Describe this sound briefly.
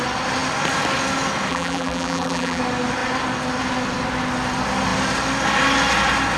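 The Silver Spade, a Marion 5760 electric stripping shovel, running with a steady machinery hum whose pitch drifts slightly as it works.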